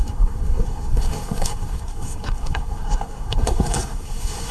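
Plastic pulse-board cover being pushed back onto a GM truck's windshield wiper motor by hand: handling knocks, then a few sharp plastic clicks close together about three and a half seconds in. A low steady rumble lies underneath.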